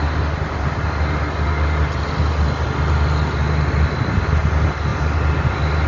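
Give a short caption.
SNCF X 72500 diesel railcar's engines running steadily at low revs, a low drone, as the train creeps in and stands.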